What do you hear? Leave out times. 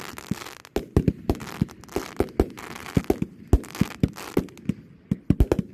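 A multi-shot consumer firework cake firing.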